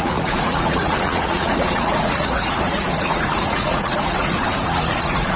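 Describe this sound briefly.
Tiered stone garden fountain with water trickling and splashing steadily down its tiers.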